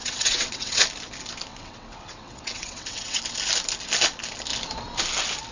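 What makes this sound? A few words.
foil wrapper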